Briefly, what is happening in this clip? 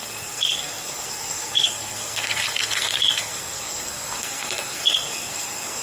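Outdoor insect chorus.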